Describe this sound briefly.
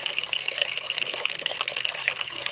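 Steady stream of water splashing into a plastic basin of water, with occasional clicks and sloshes as a hand stirs small sea snails in it.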